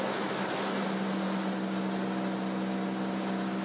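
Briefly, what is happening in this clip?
Car engine and road noise from inside a moving car at cruising speed.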